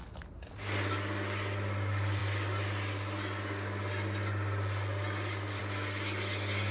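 Small electric cement mixer running, its motor giving a steady low hum as the drum turns the concrete mix. It cuts in abruptly about half a second in, after a few faint clicks.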